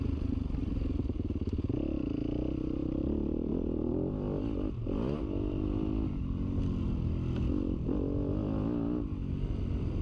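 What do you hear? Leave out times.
Yamaha WR250F's 250 cc four-stroke single-cylinder engine revving up and down over and over as the bike is ridden off-road, with occasional knocks from the bike over rough ground.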